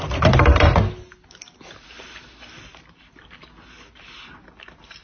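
Spoon stirring orecchiette in a metal frying pan: a quick run of scraping and clacking that stops about a second in.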